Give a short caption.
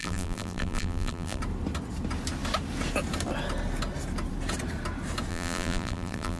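Scattered small clicks and taps from the buttons of an SUV's rear-seat audio control panel being pressed and handled, over a steady low hum in the cabin.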